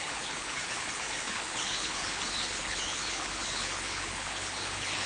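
A steady rushing hiss, with a few short high chirps between about two and three and a half seconds in.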